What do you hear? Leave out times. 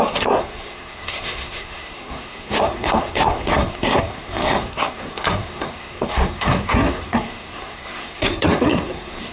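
Knife dicing an onion on a cutting board: runs of quick chopping taps against the board.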